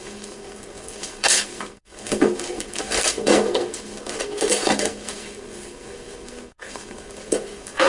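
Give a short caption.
Metal engine parts and tools of a Suzuki GS 150 engine teardown clinking and knocking as they are handled: a scattering of short, sharp metallic clinks.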